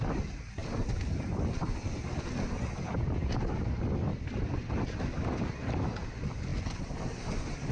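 Mountain bike descending a dirt trail at speed: wind buffeting the microphone and tyres rumbling over the ground, with frequent short knocks and rattles from the bike over bumps.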